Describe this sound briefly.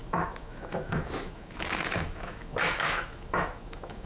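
A deck of oracle cards being shuffled by hand.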